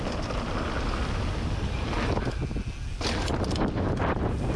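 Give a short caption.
Wind noise buffeting the microphone as a mountain bike rolls fast down a rough dirt trail, with a steady low rumble from the tyres and constant rattling and clattering of the bike over bumps.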